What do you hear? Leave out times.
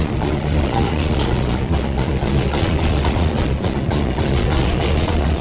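R188 subway train running at speed, its wheels clicking rhythmically over the rail joints.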